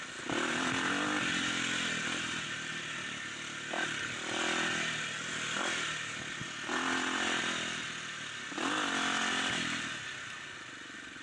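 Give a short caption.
Dirt bike engine revving up and falling off again and again as it is ridden over rough ground, with a few sharp knocks from the bike over the bumps.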